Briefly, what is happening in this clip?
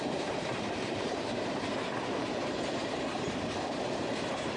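Freight train of tank cars rolling past close by, wheels clattering over the rail joints in a steady loud rush.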